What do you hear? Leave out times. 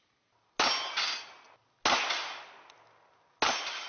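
Pistol shots at steel knock-down targets.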